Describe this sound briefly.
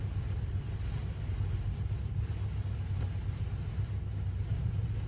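Heavy rain beating on a car's roof and windshield, heard inside the moving car, over a steady low rumble of road and engine noise.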